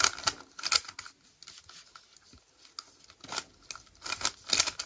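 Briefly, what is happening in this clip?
Plastic layers of a stickerless 3x3 speed cube clicking as they are turned in quick runs of moves while the cube is being solved.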